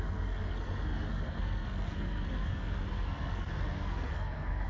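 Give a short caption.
Idling diesel engines of parked semi trucks, a steady low rumble with a constant hum.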